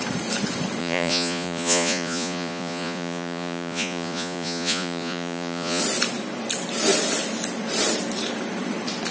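Close-up wet eating sounds of a person chewing and slurping instant noodles: moist smacks and clicks throughout, with a few longer slurping noises past the middle.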